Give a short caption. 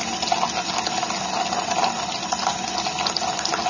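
Tap water running in a thin stream into a sink: a steady splashing hiss.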